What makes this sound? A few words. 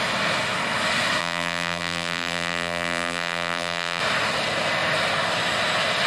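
combine harvester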